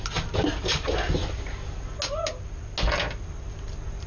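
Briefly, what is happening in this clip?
Raw eggs being cracked by hand: shells tapped and crackling as they are broken and pulled apart.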